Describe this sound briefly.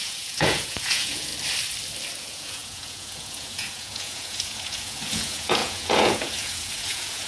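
Hard household items knocked and set down several times.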